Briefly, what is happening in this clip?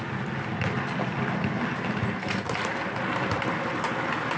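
OO gauge model trains running along the track: a diesel multiple unit and a rake of flat wagons.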